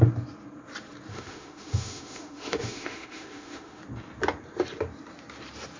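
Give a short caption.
Paper towel rubbing and wiping over the plastic casing of a clock radio telephone.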